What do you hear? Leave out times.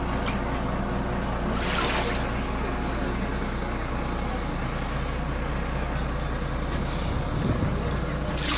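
City bus running, heard from inside the cabin: a steady low engine drone.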